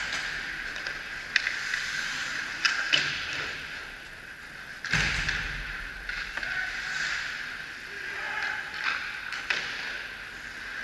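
Ice hockey play: a steady hiss of skate blades on ice with scattered sharp clacks of sticks and puck, and one heavier thump about five seconds in, close to the net.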